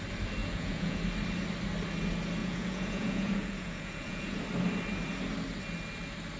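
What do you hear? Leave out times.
Diesel engine of a small bus running steadily at low revs as it creeps through deep mud ruts.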